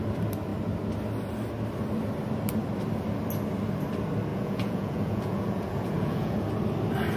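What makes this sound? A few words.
machinery hum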